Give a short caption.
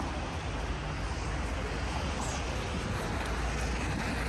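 City street traffic: a steady low rumble of passing vehicles.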